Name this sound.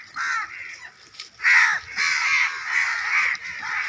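crow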